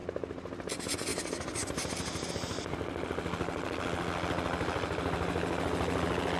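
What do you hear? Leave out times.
Helicopter rotor blades chopping in a rapid, even rhythm, growing steadily louder as the helicopter is fired up.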